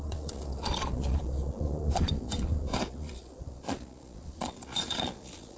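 Small metal objects clinking and clicking in a quick irregular series, as of hand tools being handled to reach a 13 mm bolt, over a low rumble that fades about halfway through.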